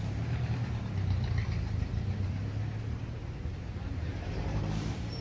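Motor vehicle engine idling close by, a steady low drone, with street traffic around it.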